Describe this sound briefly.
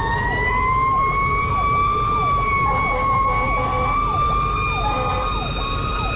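Federal Q2B mechanical siren on a fire engine, heard from inside the cab.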